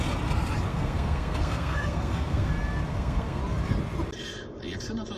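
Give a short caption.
Steady vehicle driving noise, engine and road rumble as picked up by a dashcam, with indistinct voices.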